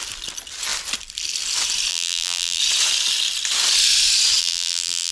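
Rain stick being tipped, its fill trickling down inside as a steady rushing hiss that starts about one and a half seconds in, lasts about three and a half seconds and is loudest near the end. A few light rustles come before it.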